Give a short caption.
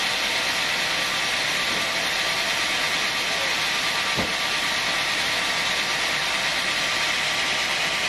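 Large vertical band sawmill running steadily.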